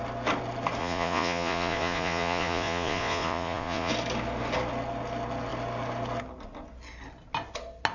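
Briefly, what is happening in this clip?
Millrite vertical mill used as a drill press: the spindle motor runs steadily while a drill bit cuts into a metal part.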